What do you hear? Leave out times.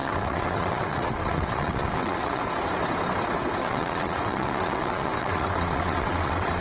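Volvo FL10 tipper truck's straight-six diesel engine running with a steady low rumble that swells a few times.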